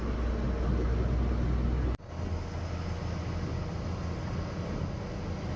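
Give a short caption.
Moving bus: steady engine and road noise.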